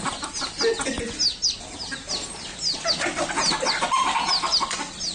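Chickens clucking, with many short, high peeps that fall in pitch throughout and a louder cluck about three and a half seconds in.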